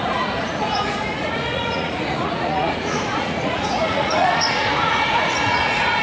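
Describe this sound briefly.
A basketball bouncing on a hardwood gym floor during play, with chatter from the crowd in the stands, in a large echoing gymnasium.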